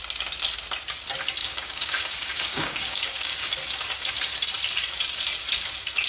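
Fresh curry leaves and dried red chillies sizzling and crackling in hot coconut oil, stirred with a ladle: the tempering step of a Kerala thoran.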